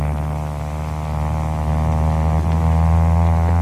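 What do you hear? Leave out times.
Stearman biplane's radial engine droning steadily under power during aerobatics.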